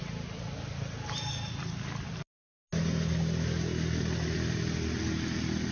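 An engine running steadily, a low even hum with no change in pitch. It cuts out for about half a second just before two and a half seconds in and comes back louder.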